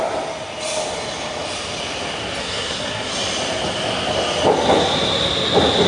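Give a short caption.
Stockholm metro train arriving at an underground platform.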